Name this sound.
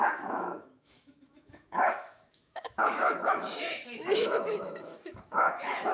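dog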